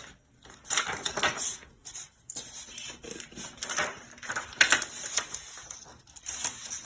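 Paper rustling and crinkling in short irregular bursts as a sheet of brown kraft paper and a sublimation transfer sheet are lifted and peeled off a freshly heat-pressed plaque.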